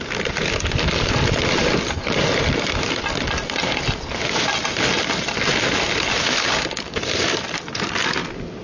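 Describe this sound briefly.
Potato chips being crushed by hand against a metal plate: dense, crackling crunches.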